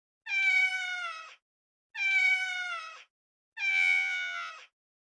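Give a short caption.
Recorded domestic cat meows played back one after another from a cat-sound app, each a separate short call with silence between.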